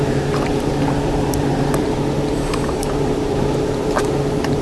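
A steady low hum under light, scattered clicks and ticks.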